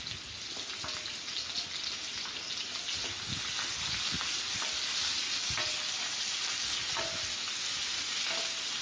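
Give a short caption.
Sliced onions and green chillies sizzling in hot oil in a kadai, sautéing until soft, with a spoon scraping and knocking against the pan now and then as they are stirred.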